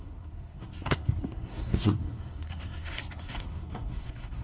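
Paper planner stickers being handled: soft rustling and crinkling of the sticker sheet and planner page, with scattered small clicks and taps as a sticker is pressed down and another is peeled off the backing sheet.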